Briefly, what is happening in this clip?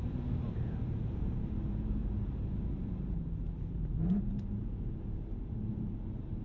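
BMW E46 330xi's 3.0-litre straight-six with eBay headers and a muffler delete, heard from inside the cabin.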